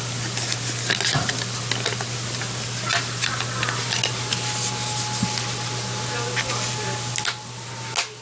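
Hard plastic phone case being pressed onto a Samsung Galaxy Note 2: scattered light clicks and taps as the shell's edges are worked over the phone, with two sharper snaps near the end as the case clips into place.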